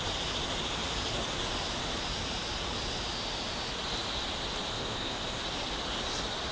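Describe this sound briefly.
Steady evening chorus of frogs and insects, a high continuous trilling.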